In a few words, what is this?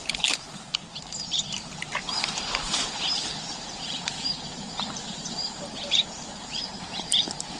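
fishing rod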